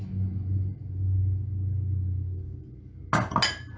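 Mixing bowls clinking together: a few sharp clinks in quick succession near the end, over a low steady hum.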